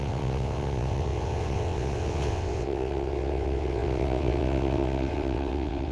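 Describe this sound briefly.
Diesel engine of a yellow light dump truck pulling up a steep climb, growing louder as it draws near and passes close by.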